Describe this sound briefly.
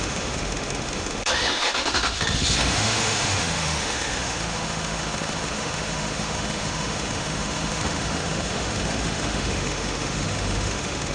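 Vehicle engine sound running steadily, its pitch wavering up and down like an engine being revved.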